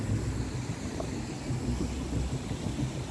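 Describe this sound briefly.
Wind buffeting an outdoor handheld camera's microphone as a steady, uneven low rumble.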